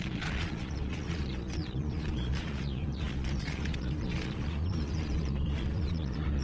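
Small birds chirping with many short, falling calls. Leafy puha (sow thistle) stems rustle as the bundle is handled in the first second and a couple of times later.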